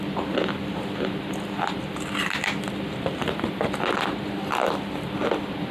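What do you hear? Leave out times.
Dry baked clay from a broken clay pot being bitten and chewed.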